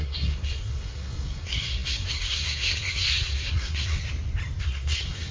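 Wild birds chirping and calling together, the chatter growing denser from about one and a half seconds in, over a steady low rumble.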